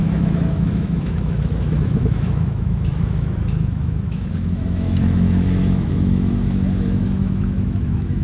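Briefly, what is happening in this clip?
A motor vehicle's engine running with a steady low hum.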